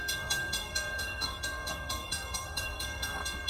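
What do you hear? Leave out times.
Railroad grade-crossing warning bell ringing rapidly and steadily, over a low rumble.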